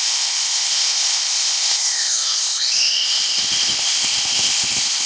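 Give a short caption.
Freshly cleaned and greased old Black & Decker 1/4-inch electric drill running with a steady high whine.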